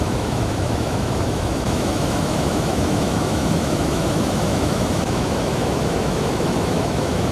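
Fast-flowing mountain river rushing over rocks: a steady, unbroken rush of water.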